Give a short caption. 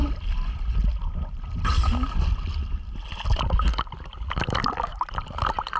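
Seawater splashing, sloshing and gurgling around a camera bobbing at the surface in small waves, in many short irregular splashes over a constant low rumble of water buffeting the microphone.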